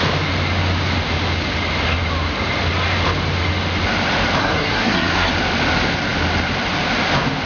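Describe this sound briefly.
Industrial stretch-film shredder and its discharge conveyor running while shredding plastic film: a steady, loud machine noise with a deep hum.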